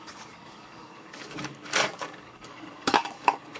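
Plastic clicks and clatter from a printer's pulled-out paper tray as its paper-width guides are slid and set. There is one sharp knock about two seconds in, then a few more from about three seconds on and near the end.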